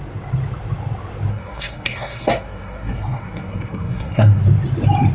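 Scattered light clicks and short rustles of small parts and tools being handled on a workbench, with a brief scraping rustle about one and a half seconds in and a run of clicks near the end, over a faint low steady hum.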